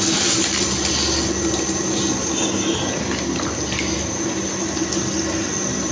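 Hands sloshing and splashing pieces of red snapper in a plastic basin of water, loudest in the first second and a half, with a few small clicks and a sharp tick about four seconds in. A steady low hum runs underneath.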